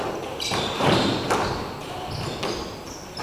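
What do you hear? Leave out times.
Squash ball impacts echoing in an enclosed court.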